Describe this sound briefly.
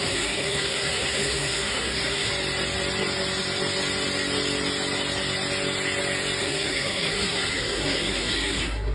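Pressure washer running steadily, its motor and pump holding one even pitch under the hiss of the spray.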